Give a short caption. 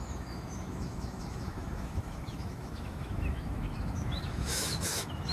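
Small birds chirping over a steady outdoor background hiss.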